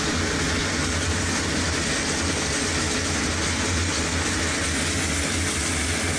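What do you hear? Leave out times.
Mi-17-type helicopter's turbine engines starting up.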